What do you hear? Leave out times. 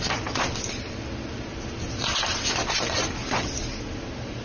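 Pages of a large picture book being turned by hand one after another.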